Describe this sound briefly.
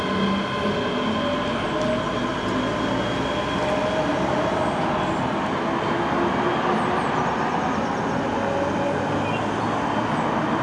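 ScotRail Class 385 electric multiple unit pulling away, its traction motors giving a whine that slowly rises in pitch as it draws off and fades into a steady rail rumble.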